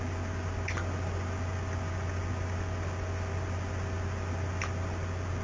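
Steady low electrical hum and hiss of the recording setup, with two faint short clicks, about half a second in and again about four and a half seconds in, typical of a computer mouse being clicked.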